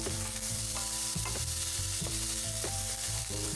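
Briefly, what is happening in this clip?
Diced onion and green bell pepper sizzling in hot olive oil in a pan, stirred with a wooden spatula that scrapes and taps against the pan in scattered clicks.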